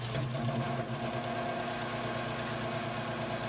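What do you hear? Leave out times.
Vintage Toastmaster 5302 12-inch electric fan started on high.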